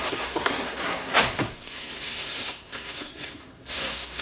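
Plastic and foam packing material rustling and crinkling as a ceramic vase is unpacked from a cardboard box and pulled out of its plastic bag, with a few sharper crackles, the loudest a little over a second in.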